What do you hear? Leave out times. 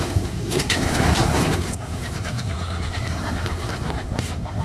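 Domestic pigeons cooing.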